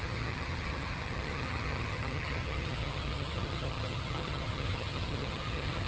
essen, city park, pigeons and fountain
Under a tree nearby the artificial lake, a group of pidgeons and the permanent white noise of a water fountain on the lake. In the end pigeons flying away in small groups.
Projekt - Klangpromenade Essen - topographic field recordings and social ambiences